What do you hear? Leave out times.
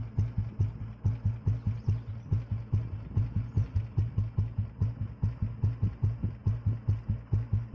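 Old Royal Enfield Bullet single-cylinder four-stroke engine running on its stand.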